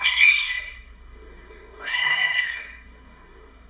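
A kitten meowing twice, high-pitched mews that rise and fall in pitch. The second call is a little longer and comes about two seconds after the first.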